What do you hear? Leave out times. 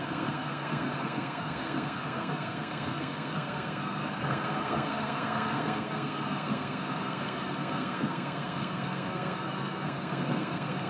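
Steady road and engine noise of a car driving, heard from inside the cabin: a continuous low rumble with tyre hiss.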